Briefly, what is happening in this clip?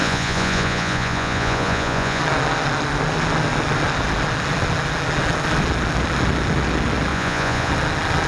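Hexacopter's electric motors and propellers humming steadily, the pitch shifting slightly up and down as the throttle changes, heard through the onboard camera's microphone with stiff wind rushing over it.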